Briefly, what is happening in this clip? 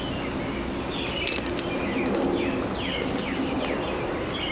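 Birds chirping again and again over a steady outdoor background noise, with a few faint crackles from a burning dry-grass tinder bundle.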